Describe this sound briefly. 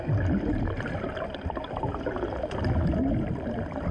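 A diver's breathing regulator underwater.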